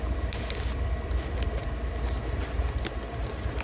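A few faint clicks and light rubbing from a plastic action figure being handled as its torso joint is bent, over a low steady hum.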